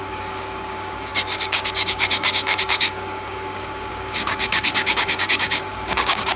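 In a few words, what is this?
nail file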